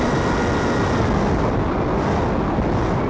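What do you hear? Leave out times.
Steady rushing airflow noise on a small electric FPV plane's onboard microphone.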